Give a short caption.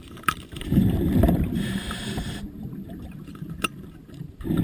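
Scuba diver's breathing heard underwater.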